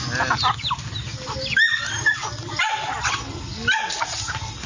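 Free-range native chickens clucking and calling as they crowd and peck at scattered feed, many short calls overlapping, over a steady low rumble.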